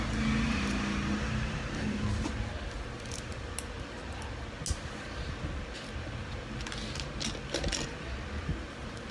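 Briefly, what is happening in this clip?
Small plastic building bricks clicking and clattering as hands sort through a pile of loose pieces on a wooden tabletop.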